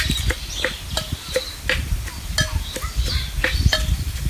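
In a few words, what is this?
metal clink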